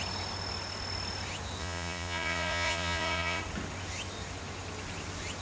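Kanto Railway diesel railcar KiHa 532 sounding its horn once, a single steady blast about a second and a half long starting about one and a half seconds in, over a faint low hum.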